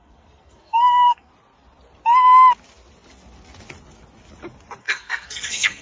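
Baby macaque giving two short, clear coo calls, each about half a second long and about a second apart. Scratchy clicks and rustling build up from about four and a half seconds in.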